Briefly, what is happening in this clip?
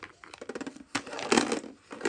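A small hard-plastic toy house box being handled and opened: irregular plastic clicks, knocks and rustles.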